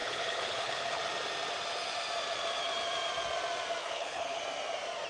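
Flex 24V cordless hammer drill in drill mode boring a long spiral bit into a log: a steady motor whine that slowly drops in pitch as the drill bogs down under the growing load.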